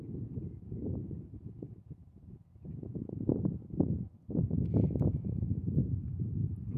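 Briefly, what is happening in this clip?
Wind buffeting the microphone.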